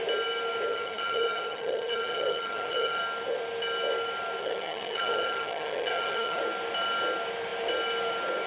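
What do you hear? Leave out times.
O-gauge model freight train rolling past on three-rail track.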